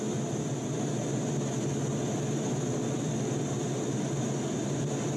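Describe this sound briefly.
Cockpit noise inside a T-38 Talon: a steady rush of air and low hum under the high whine of its twin J85 turbojets.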